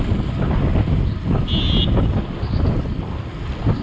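Wind buffeting the microphone of a camera on a moving bicycle, a steady low rumble. A short high tone sounds just under two seconds in.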